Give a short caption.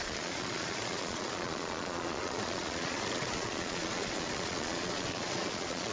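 Steady rushing of a shallow, rippling river's flowing water.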